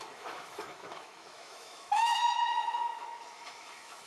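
Steam whistle of Southern Railway locomotive 850 Lord Nelson giving one blast about two seconds in, rising slightly in pitch as it opens, held about a second and then trailing away. Under it the train runs and hisses as it pulls out.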